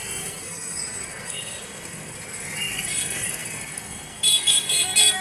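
Steady street traffic noise. Near the end, a run of loud, rapid sharp sounds with a steady tone running through them.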